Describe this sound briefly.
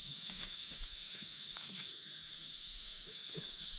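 A chorus of insects keeps up a steady, high-pitched drone throughout. Scattered faint taps and knocks sound beneath it.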